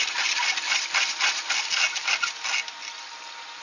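Sped-up sound of a homemade pipe solar-blanket reel being cranked: a fast, dense run of clicks and rubbing from the turning pipe and the plastic bubble blanket winding onto it, fading near the end.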